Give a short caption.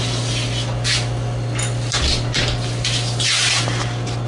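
A steady low hum in a small room.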